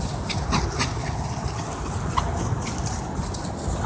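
Small dogs running on grass, with a steady low rumble of wind and handling noise from a camera carried at a run. A few short, high-pitched sounds come in the first second, about midway and near the three-second mark.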